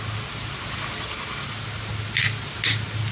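A quiet stretch, then two light clicks a bit past halfway and a brief, louder handling sound near the end, as a felt-tip marker and a sheet of watercolour paper are handled on a craft mat.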